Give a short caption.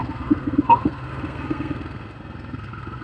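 Quad (ATV) engine running at trail speed over rough ground, with scattered clattering knocks.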